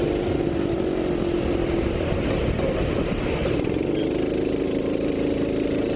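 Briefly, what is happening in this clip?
Racing kart engine heard from onboard under load, its note climbing on the straights and dropping back each time the driver lifts for a corner, several times over, with a steady rush of noise beneath it.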